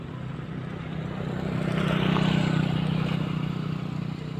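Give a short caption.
A motorcycle riding past.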